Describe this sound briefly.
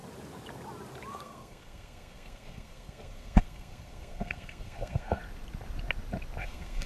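Muffled underwater sound from a submerged camera.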